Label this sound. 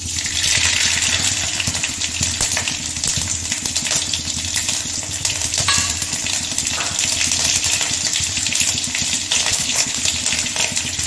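sizzling oil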